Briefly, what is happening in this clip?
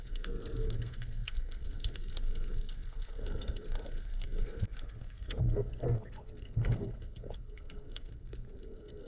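Underwater sound through a camera's waterproof housing: a low, muffled rumble of moving water with scattered clicking and crackling.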